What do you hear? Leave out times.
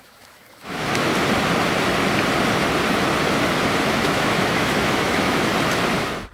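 Steady rush of a snowmelt waterfall cascading down a cliff.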